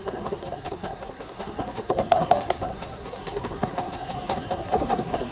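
Wide-bladed knife rapidly chopping diced sweet peppers on a wooden cutting board, a fast even tapping of about eight strikes a second as the pieces are minced really super fine.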